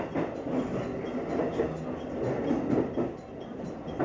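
Electric train running over points and rail joints, wheels clacking several times over a steady rumble.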